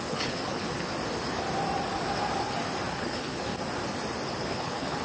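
Steady high-pitched chirring of crickets over a low outdoor background hiss.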